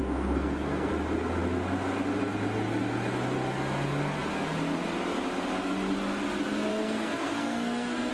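Toyota Blacktop 20-valve 4A-GE 1.6-litre four-cylinder engine making a full-throttle power run on a chassis dyno through a decat exhaust. The engine note climbs steadily in pitch as the revs rise.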